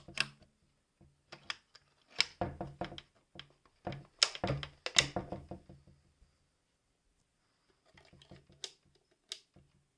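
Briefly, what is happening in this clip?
Irregular clicks and knocks from the controls of a vintage Singer 467 electric sewing machine being handled, not the machine running.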